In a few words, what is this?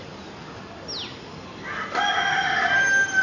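rooster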